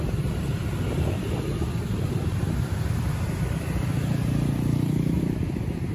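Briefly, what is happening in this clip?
Low, steady rumble of dense motor traffic.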